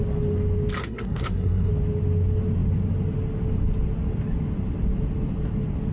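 Steady low hum of an airliner cabin's ventilation while the plane is still stationary, with a faint steady tone that fades out about halfway. A few short, hissy clicks come about half a second in.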